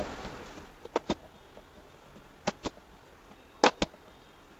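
Wooden rolling pin rolling out a paratha on a steel plate: faint, with three pairs of light clicks a little over a second apart, as the pin knocks against the metal plate.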